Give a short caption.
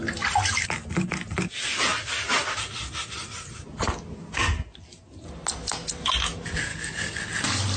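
Dog being washed in a tiled shower: scattered drips, small splashes and knocks.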